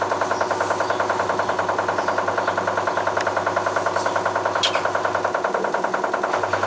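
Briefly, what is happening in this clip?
LG F1222TD direct-drive washing machine running mid-cycle, a steady machine sound with rapid pulsing over a low hum.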